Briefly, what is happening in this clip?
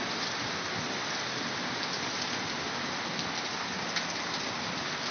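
Heavy rain pouring steadily in a thunderstorm, with now and then a sharp tap standing out.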